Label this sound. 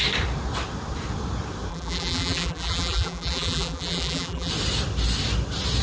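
spray paint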